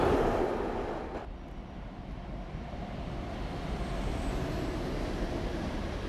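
Freight train of tank wagons passing close at speed, its wheels and wagons making a loud rush. The sound drops off sharply about one and a half seconds in as the last wagon clears, leaving a quieter steady rumble.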